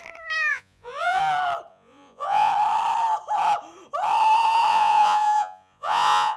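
A person screaming in alarm: a few short rising-and-falling cries, then several long, strained screams held on one pitch, the longest about a second and a half.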